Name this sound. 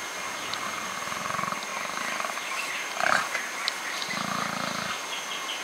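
gorilla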